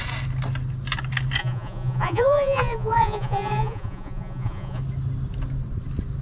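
Rural outdoor ambience: a steady drone of insects over a low steady hum. A few short pitched calls come about two and a half seconds in and again near the end.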